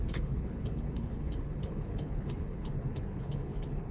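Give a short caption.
A car's engine and tyre noise heard inside the cabin as it drives on a paved road, a steady hum with scattered light clicks.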